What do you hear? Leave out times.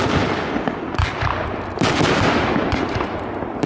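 Aerial firework shells launching and bursting in a dense barrage.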